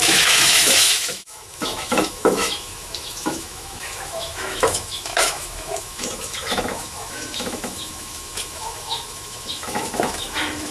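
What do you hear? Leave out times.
Sliced meat sizzling hard in hot oil in a frying pan, with a wooden spatula scraping and knocking against the pan as it is stirred.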